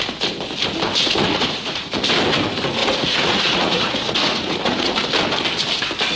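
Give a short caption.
Fistfight sound: scuffling, blows and wooden chairs being knocked about, a dense run of knocks and thuds.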